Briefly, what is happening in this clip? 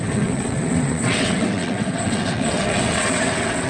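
Model steam tram locomotive running along the layout track with its wagons: a steady motor hum with a high whine over the rumble of wheels on rail. The run is not smooth, which the operator puts down to the loco being run rarely and to rails that need cleaning.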